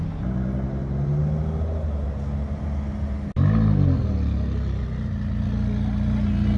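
A Jaguar F-Type's engine running in slow traffic, its pitch rising a little. After a sudden cut about three and a half seconds in, a McLaren's twin-turbo V8 gives a short, loud rev that falls away and settles to a steady idle.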